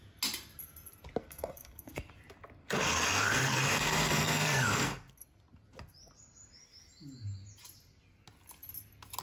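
Kitchen mixer grinder run in one short pulse of about two seconds, the motor spinning up and winding down as it coarsely grinds soaked dal in a steel jar. Light clicks and knocks of the lid and spoon on the steel jar come before and after the pulse.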